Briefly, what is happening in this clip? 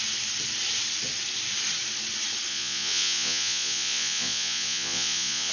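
Browned beef and freshly added sliced red onions sizzling in oil in a non-stick frying pan, stirred with a plastic slotted spatula that scrapes and taps lightly against the pan.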